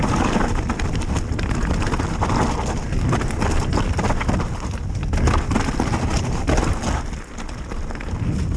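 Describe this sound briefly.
Specialized Stumpjumper mountain bike descending a dirt singletrack at speed: tyres rolling over dirt and leaves, and the bike rattling and clattering over bumps. A steady low rumble of wind rushes over the camera microphone.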